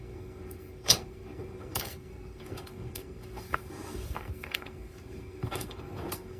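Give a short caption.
Plastic Lego bricks being handled and snapped together: a scattering of light clicks, clinks and short rattles.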